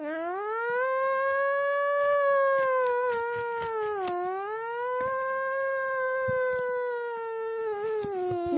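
A child imitating a siren with his voice: one long wailing tone that swoops up at the start, dips briefly about halfway through, holds, then sags and breaks off near the end.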